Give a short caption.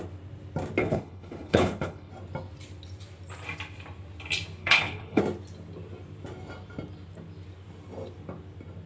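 Scattered light clinks and knocks of kitchen pots and utensils beside a kadai of ghee warming on the stove.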